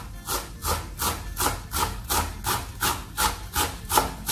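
Knife chopping fresh dill and parsley on a wooden cutting board, a steady run of blade strikes at about three a second.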